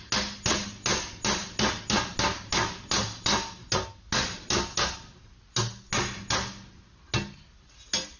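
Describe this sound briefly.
Hammer striking a copper tray as it is raised by hand.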